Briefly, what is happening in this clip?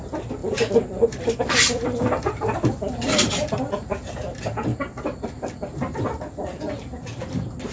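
Young chickens clucking on and off, with many short, sharp clicks scattered throughout.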